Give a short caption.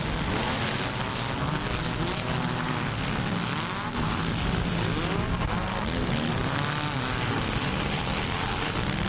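Several small-car engines revving at once, their overlapping notes rising and falling over a constant low rumble, as the mini cars of a demolition derby heat drive and ram one another.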